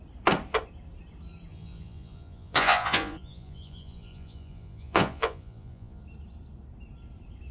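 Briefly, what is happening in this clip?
Sharp clicks and knocks, about ten spread out with pauses between, a couple of them longer and rattly, as the small model bridge pieces are handled and set down.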